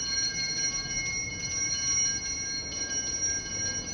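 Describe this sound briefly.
Altar bells rung without a break in a steady, high, metallic ringing while the Blessed Sacrament is raised in blessing.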